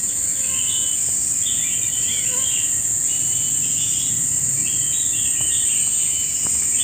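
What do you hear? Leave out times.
Steady high-pitched drone of forest insects, with birds chirping short repeated calls throughout.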